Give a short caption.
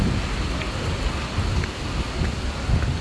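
Wind buffeting the microphone as a low, unsteady rumble, with a few faint ticks.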